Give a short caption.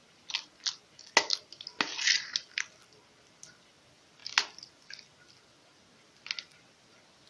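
A metal spoon scooping and stirring thick boiled quince purée in a stainless steel bowl. It makes irregular wet squishes and scrapes, with a few sharper knocks of the spoon against the bowl.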